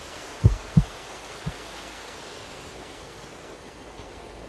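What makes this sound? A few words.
boat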